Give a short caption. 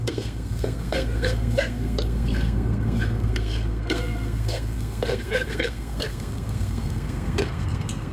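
Fried rice being stir-fried in a stainless steel wok: a metal spatula repeatedly scrapes and clinks against the pan in irregular strokes over a steady sizzle.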